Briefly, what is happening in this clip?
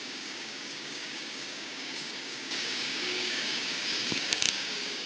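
Steady hissing roar of a glassblowing hot shop's gas-fired burners.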